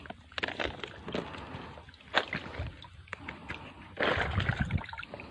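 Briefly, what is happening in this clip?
Irregular rustling and wet sloshing from a woven plastic sack of freshly caught fish being handled, with scattered small ticks and taps.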